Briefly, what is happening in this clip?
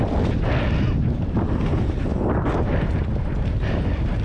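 Wind rushing and buffeting on the camera microphone of a mountain bike ridden fast along a dirt trail, a steady low rumbling roar.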